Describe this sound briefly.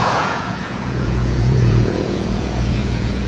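Road traffic passing.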